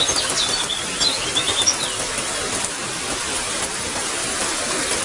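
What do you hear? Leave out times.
Steady hiss of falling rain, with small birds chirping in three spells.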